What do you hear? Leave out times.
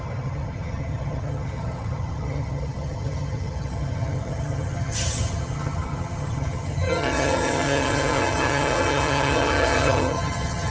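Norfolk Southern freight train's diesel locomotives approaching, their engines a steady low rumble that slowly grows louder.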